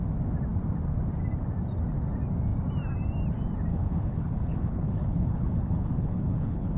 Soundscapes > Nature
seabird conversations 2 - baywood - 12.25
Various birds along the shoreline, out in the water, and in the sky talk and sing.
estuary, shore-birds